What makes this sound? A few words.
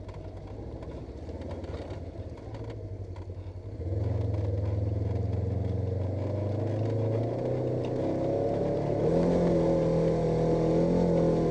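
UTV engine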